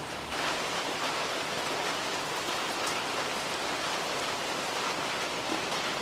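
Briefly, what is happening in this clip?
Steady hiss of monsoon rain falling, with a few faint clicks.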